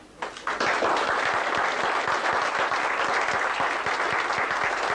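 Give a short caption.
A few scattered claps.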